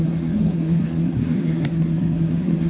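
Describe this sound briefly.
Steady low electrical hum from bench equipment, with scattered light clicks and scrapes of small repair tools on a phone.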